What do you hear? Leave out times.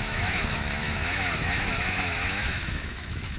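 Gas-powered ice auger's small engine running under load as the auger bit drills through lake ice.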